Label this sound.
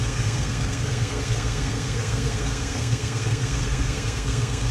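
engine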